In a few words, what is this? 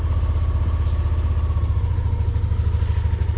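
scooter engine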